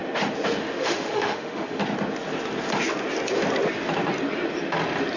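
Heard from inside an old railway passenger carriage as the train runs along: a steady rumble with irregular sharp clicks and knocks from the wheels and the rattling carriage.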